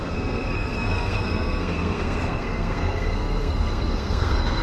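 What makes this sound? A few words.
freight train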